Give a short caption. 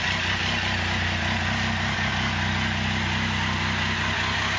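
Triumph Tiger 800 XRT's three-cylinder engine idling steadily, with no revs.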